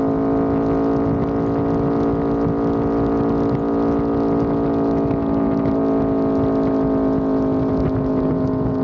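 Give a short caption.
Aprilia RSV4 1100 Factory's V4 engine through a Racefit exhaust, running under steady throttle on the road with a steady pitched note and wind rush.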